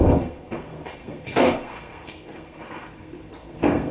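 A few separate knocks and bumps, the loudest just after the start and another sharp one about one and a half seconds in, as a roll of toilet paper is grabbed.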